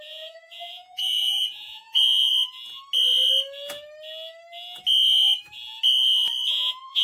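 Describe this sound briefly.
Fire alarm system in alarm. A Wheelock Exceeder horn sounds in temporal code-3 pulses and a Wheelock EHEL1 horn in fast march-time pulses.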